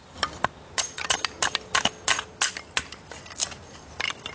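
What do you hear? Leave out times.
Hand axe splitting a thin wooden board into kindling sticks.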